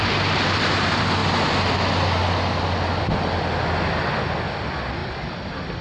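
Surf washing up the sand, swelling in the first second and slowly fading, over a low steady hum. A single dull firework bang comes from across the water about three seconds in.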